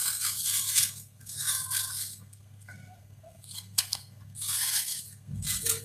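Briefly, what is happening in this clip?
Kitchen knife peeling and cutting a fresh apple by hand: a faint series of short scraping, crunching strokes with pauses between them.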